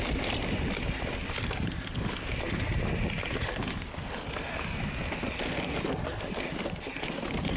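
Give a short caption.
Wind rushing over the camera microphone as a full-suspension mountain bike descends a dirt singletrack, with the tyres rolling on dirt and the bike rattling over bumps.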